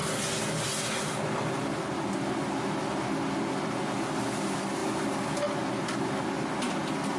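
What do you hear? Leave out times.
Steady loud roar of a large commercial ring gas burner at full flame under a pan of boiling water.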